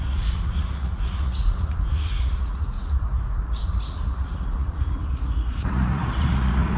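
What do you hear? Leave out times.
Small woodland birds chirping, many short calls scattered throughout, over a steady low rumble of outdoor background noise.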